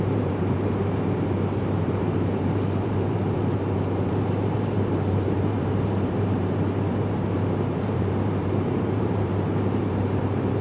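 Steady aircraft cabin noise in flight: a constant low drone under an even rushing hiss, unchanging throughout.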